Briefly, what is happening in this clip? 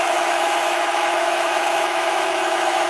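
Analog television static: a steady, loud hiss of white noise from an untuned TV, with a faint low hum beneath it.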